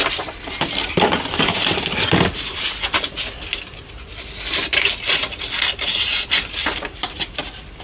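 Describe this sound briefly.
Paper pattern sheets being handled on a workbench, rustling and crinkling in irregular bursts, among scattered light clicks and taps of tools and wood.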